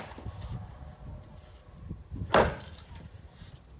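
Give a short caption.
Axe chopping firewood on a chopping block.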